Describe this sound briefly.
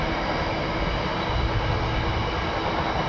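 A train passing on the railway line: a steady drone with several whining tones.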